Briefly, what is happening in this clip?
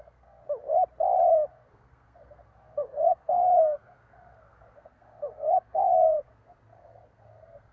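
Spotted dove giving its stuttering coo over and over.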